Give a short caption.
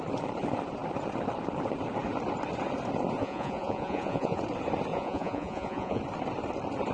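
Dog-drawn kart rolling along a gravel road: steady, unbroken noise of the wheels running over gravel, with no pauses.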